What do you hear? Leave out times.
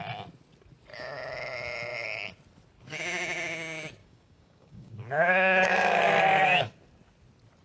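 Sheep bleating.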